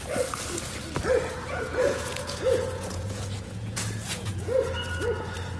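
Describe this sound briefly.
Young American bandogge mastiff pup giving about a dozen short, high yelping barks in excited prey drive while chasing and grabbing a tug toy.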